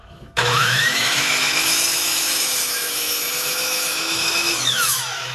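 DeWalt sliding miter saw switched on, its motor whine rising as the blade spins up, then running steadily while it cuts through a piece of wood. Near the end it is switched off, and its whine falls quickly as the blade slows.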